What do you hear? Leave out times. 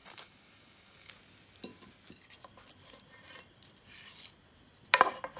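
Light scrapes and taps of a wooden spatula against a frying pan and a ceramic plate as a fried egg is slid onto toast.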